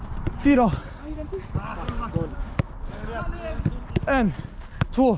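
Footballs being kicked between players in a passing drill, short sharp knocks. Loud shouted calls with a falling pitch come about half a second in and twice near the end, with quieter voices between them.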